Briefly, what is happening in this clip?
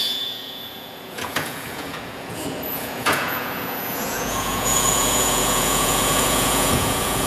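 CNC multi-axis lathe turning brass bar stock with three tools in the cut at once: a steady hiss with high whining tones from cutting, spindle and coolant.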